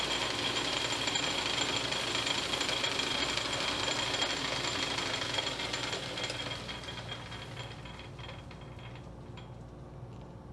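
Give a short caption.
South Bend metal lathe turning down a bar, the cutting tool taking a steady cut and throwing chips, with a thin high ringing over the machine's running noise.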